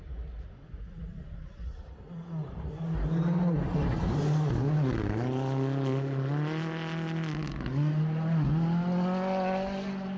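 Rally car engine revving hard on a gravel stage. Its pitch climbs and drops several times with gear changes and lifts, loudest as the car passes close.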